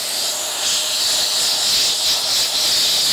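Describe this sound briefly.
Vacuum cleaner running with a crevice tool drawn along the seams of a leather car seat: a steady rushing hiss of suction that wavers as the nozzle moves.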